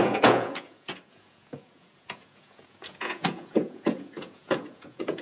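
A short scraping rush in the first second, then after a quiet pause a run of uneven wooden knocks and thumps, about three a second, in a small room.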